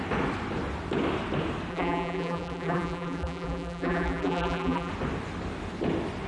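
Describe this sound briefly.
Jump rope in use on a hard floor.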